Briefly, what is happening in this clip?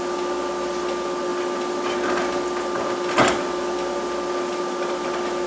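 A person fitting snowshoes on a wooden deck.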